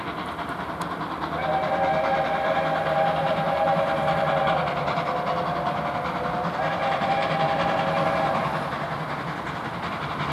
Sound effects > Other mechanisms, engines, machines
Umgeni steam railway on the move from a distance to past the microphone. Captured at Gillitts station in Durban South Africa.